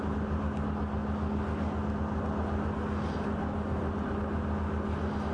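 A large engine running steadily: a constant deep drone with a steady hum over it, not changing in pitch or level.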